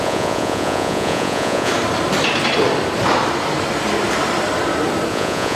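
Steady machinery noise of a truck assembly line, with a few sharp metallic clinks and knocks from tools and parts about one and a half to three seconds in.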